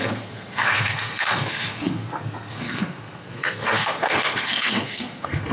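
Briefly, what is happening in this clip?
Soft rustling and light clicks in short bursts, separated by quiet gaps: someone handling things off camera during a pause in talking.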